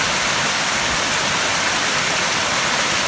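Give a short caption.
Steady rushing of a nearby river or mountain stream, an even noise that does not change.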